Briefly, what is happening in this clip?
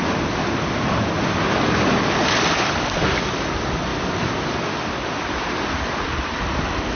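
Small waves washing up over intertidal rocks and foaming.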